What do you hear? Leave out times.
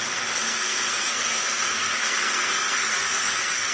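Large water-cooled circular saw of a stone block-cutting machine sawing through a stone block: a steady loud hiss of blade and water spray with a constant high whine.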